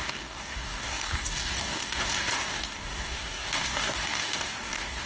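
Pond water sloshing and splashing, with water hyacinth leaves rustling, as men wade and work a fishing net through the weed by hand. Small scattered splashes and clicks, one sharper about two-thirds of the way through.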